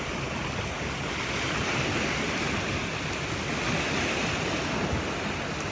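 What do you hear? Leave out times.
Small sea waves breaking and washing up on a sandy beach.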